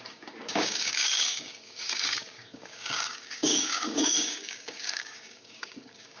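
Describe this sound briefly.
Food containers and kitchen items being picked up, moved and set down on a table: irregular knocks and short rustles.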